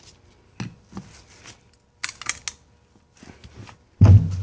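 Metal outboard powerhead parts being handled: scattered light clicks and a quick run of three sharp metallic clinks, then a heavier thump about four seconds in as a part is set down or knocked against the engine block.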